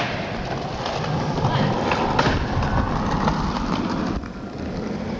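Skateboard wheels rolling on concrete pavement, a steady rumble, with a sharp clack just after the start.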